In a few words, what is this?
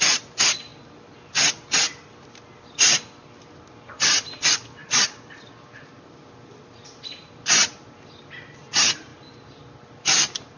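spray can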